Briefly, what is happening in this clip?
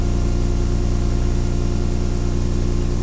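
Steady machine hum: several steady low tones over a constant hiss.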